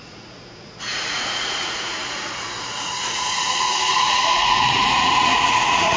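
Toei 6500 series subway train's Mitsubishi hybrid-SiC IGBT-VVVF inverter and traction motors pulling away from a standstill. The sound comes in suddenly about a second in, then a steady inverter tone is joined by whines that climb in pitch and grow louder as the train gains speed.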